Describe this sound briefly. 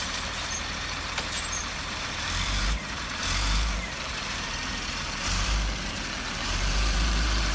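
Volvo WX42 garbage truck with a Mini Rapid Rail automated side-loader running, its engine revving up and down several times as the hydraulic arm works carts.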